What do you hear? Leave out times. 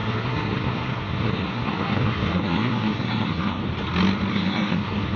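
XCMG WZ30-25 backhoe loader's Yuchai diesel engine running under work.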